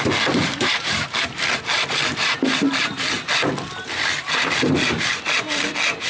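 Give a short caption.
Hand saw cutting through a bamboo pole in quick, even back-and-forth strokes.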